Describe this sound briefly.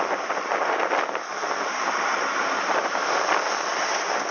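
Steady rush of wind and road noise while riding a bicycle along a road.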